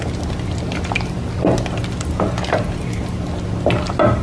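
Wooden spoon stirring a chunky tomato and vegetable soup base in a stainless steel pot, with a few sharp knocks of the spoon against the pot, over a steady low hum.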